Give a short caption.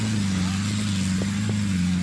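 Jeep Grand Cherokee engine held at high, steady revs under load on a steep rocky off-road climb, its note wavering only slightly, over a loud steady hiss of tyres working loose dirt and stones.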